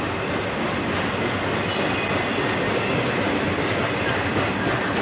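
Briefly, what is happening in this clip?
Double-stack intermodal container well cars rolling past on the rails, a steady rumble with wheel clatter over the rail joints.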